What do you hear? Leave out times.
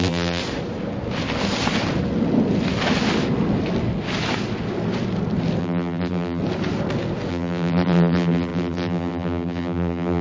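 Clear plastic wrap on bundled gypsum board crinkling and rustling in repeated crackly bursts as gloved hands pull and handle it, over steady wind rumble on the microphone.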